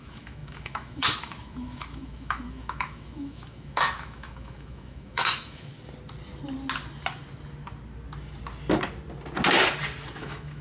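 Plastic toy camper and dolls being handled: scattered light clicks and knocks, then a louder, longer knock near the end as the camper's swimming-pool section is pulled out.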